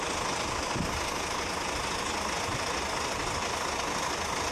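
Truck engine idling steadily, with a single short knock about a second in.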